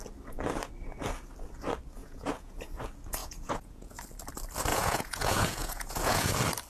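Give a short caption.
Close-miked bites and chewing of a block of refrozen powdery ice coated in matcha powder: a dense run of sharp, irregular crunches and crackles as the ice breaks between the teeth.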